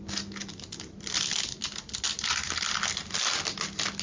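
Plastic wrapper of a 2020 Bowman Chrome Mojo trading-card pack crinkling and tearing as it is opened by hand, in a run of irregular rustles that is loudest about three and a half seconds in.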